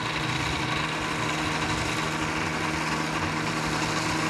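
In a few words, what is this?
aircraft engine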